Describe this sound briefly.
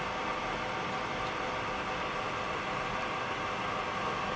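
Scattered metal clicks and knocks as a part is lightly clamped in a metal lathe's chuck.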